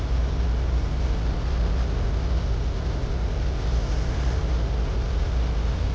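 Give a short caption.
Steady noisy roar of a brazing torch flame heating copper refrigerant piping, with a deep rumble underneath and no breaks.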